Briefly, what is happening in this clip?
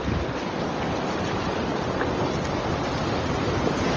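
Steady churning and splashing of water as a large mass of fish thrash at the surface inside a net in a shallow river.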